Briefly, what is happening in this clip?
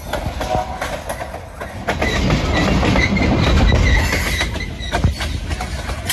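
A freight train of loaded tank cars rolling past close by: a steady rumble of steel wheels on the rails, with the clack of wheels over rail joints.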